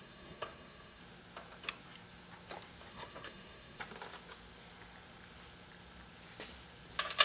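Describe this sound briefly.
Small metallic clicks and taps as Loctite-coated bolts are fitted by hand into the drive shaft's U-joint yoke.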